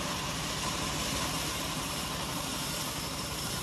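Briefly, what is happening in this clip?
Homemade band sawmill running steadily, its blade sawing through a teak log, a continuous machine noise with a steady high tone.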